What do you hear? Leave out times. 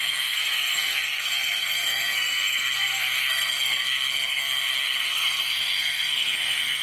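Handheld electric angle grinder with a thin cutting disc running steadily as it cuts into ceramic floor tile, a loud high-pitched grinding whine that holds even throughout.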